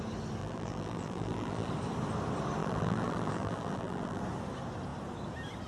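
Road traffic noise from city streets, a steady wash of engines and tyres, with one vehicle passing that swells up and is loudest about two and a half seconds in before fading.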